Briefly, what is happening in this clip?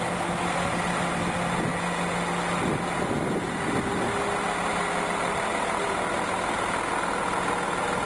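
Heavy equipment engines running steadily, the crane truck's engine among them.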